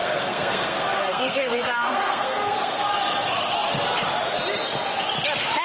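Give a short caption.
Basketball game in a gym: many voices talking over one another, with a ball bouncing on the hardwood court and sharp sneaker squeaks a few times.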